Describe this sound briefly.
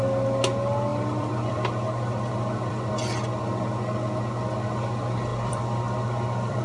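Electric potter's wheel running: a steady low motor hum with a whine that steps down and up in pitch several times.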